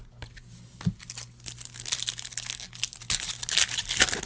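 Foil trading-card pack wrapper being torn open and crinkled in the hands, a dense crackling that builds from about one and a half seconds in. A single soft knock comes about a second in.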